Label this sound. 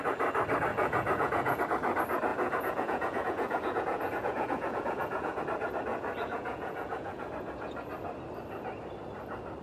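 model locomotive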